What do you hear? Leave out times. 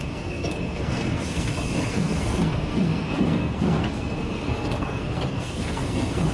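Automatic double wire-o notebook binding and punching machine running. It makes a continuous mechanical clatter of repeated low knocks, with a thin, steady high-pitched whine over it.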